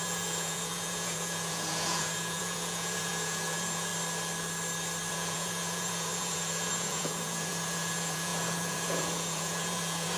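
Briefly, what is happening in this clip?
KitchenAid stand mixer running steadily at constant speed, its wire whisk beating eggs in the stainless steel bowl.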